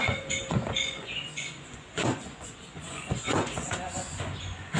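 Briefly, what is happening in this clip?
Large kitchen knife chopping through eggplant and striking the cutting board: five sharp knocks at uneven intervals.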